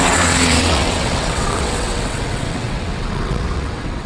Walking through the street, Traffic Sound, Shopping Street